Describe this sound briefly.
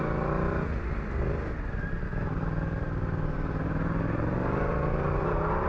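Motorcycle engine running under the rider, its revs rising and falling again and again as the throttle opens and closes.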